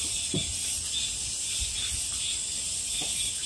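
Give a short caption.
Steady high-pitched insect chorus, with faint scattered crinkles and soft taps as hands crumble lumps of drying potato starch on a plastic sheet.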